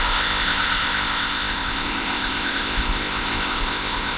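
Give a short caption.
Briggs & Stratton LO206 single-cylinder four-stroke kart engine running at racing speed, its pitch climbing along the straights and dropping sharply for the corners, with a few short knocks.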